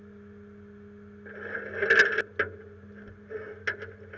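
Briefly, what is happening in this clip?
Rollback tow truck's engine running steadily at idle, a constant hum.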